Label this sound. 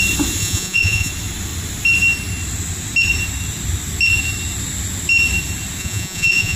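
micro motor unit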